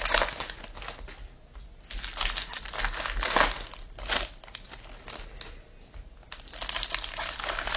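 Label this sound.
foil wrapper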